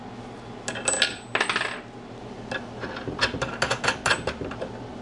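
Light metallic clinks of steel washers and nuts being handled on the anchor bolts. One group comes about a second in, with a brief ringing, and a quicker run of clinks follows about three and a half to four and a half seconds in.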